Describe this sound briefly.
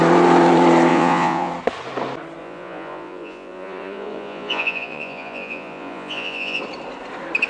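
Rally cars at full throttle on a special stage: engines revving up through the gears and dropping back as they pass.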